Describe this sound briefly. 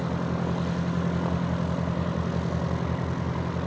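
Single-engine light plane's piston engine and propeller running as it taxis, a steady drone with a strong low hum.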